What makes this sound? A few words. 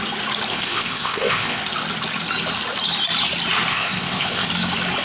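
stream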